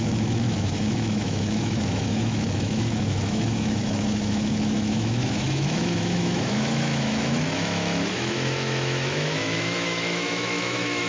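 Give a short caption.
A pulling vehicle's engine idles.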